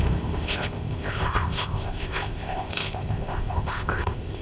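Kitchen knife slicing carrot into thin strips on a plastic cutting board: a faint, irregular series of short taps and scrapes, a couple to a few each second.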